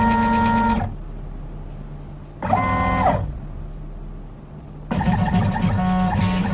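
Stepper motors of an XY pen plotter whining as the carriage moves: two short moves, about a second and half a second long, each with pitch steps up at the start and down at the end, then steadier running with shifting tones from about five seconds in.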